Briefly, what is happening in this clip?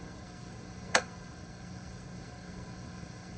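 Light clicks from the auto-function trigger and record-size feeler mechanism under the removed platter of a Technics SD-QD3 turntable as it is worked by hand.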